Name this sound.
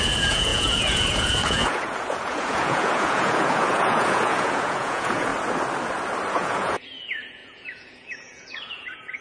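stream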